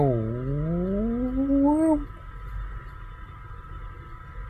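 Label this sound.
human voice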